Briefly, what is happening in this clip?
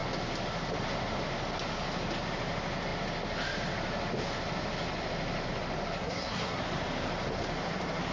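A heavy goods vehicle's diesel engine running, heard from inside the cab as a steady rumble, with a few light clicks and rattles.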